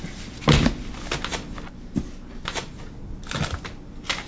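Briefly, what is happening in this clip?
Paper rustling and crinkling as mail is handled and a letter unfolded, with several sharp knocks and clicks.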